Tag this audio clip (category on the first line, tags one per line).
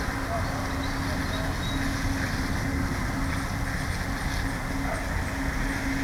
Soundscapes > Nature
data-to-sound
modified-soundscape
sound-installation
alice-holt-forest
Dendrophone
raspberry-pi
weather-data
field-recording
soundscape
artistic-intervention
nature
phenological-recording
natural-soundscape